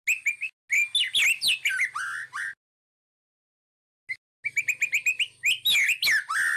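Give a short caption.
Young male white-rumped shama singing.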